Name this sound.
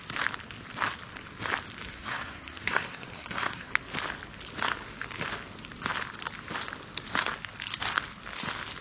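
footsteps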